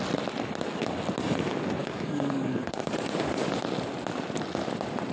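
Many fireworks and firecrackers going off across a town at once: a dense, continuous crackle of overlapping pops and bangs.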